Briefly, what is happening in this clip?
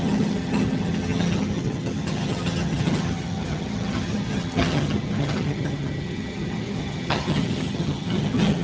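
Mercedes-Benz Econic bin lorry with a Geesink rear-loading body standing with its engine and hydraulics running in a steady hum, with scattered knocks and clatters from the rear bin lift as 1100-litre bins are handled.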